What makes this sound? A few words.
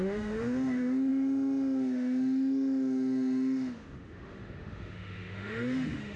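snowmobile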